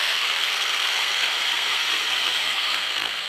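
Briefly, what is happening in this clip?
Heavy hammer drill with a masonry bit boring into brick, its motor whine and hammering running continuously.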